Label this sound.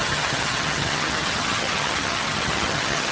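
stream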